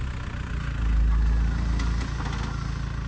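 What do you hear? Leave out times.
A backhoe loader's diesel engine runs steadily at low revs.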